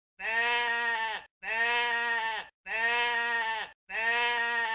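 Sheep bleating four times in a row, each bleat about a second long with a short pause between, the four calls identical.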